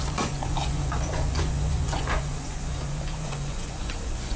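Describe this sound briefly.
Battered fish balls on skewers deep-frying in hot oil in a pan: scattered crackling and popping.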